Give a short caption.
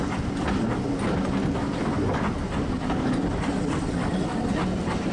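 Steam-hauled train of coaches behind a BR Fairburn 2-6-4 tank locomotive running at speed, wheels clattering steadily over the rail joints, heard from a carriage window.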